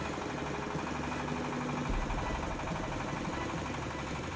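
Floating feed-pellet extruder running steadily: a loud machine drone with a fast, even chatter.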